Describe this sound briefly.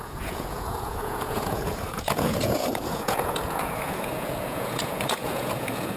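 Skateboard wheels rolling over rough concrete, with sharp clacks from the tail popping and the board landing during flatground tricks.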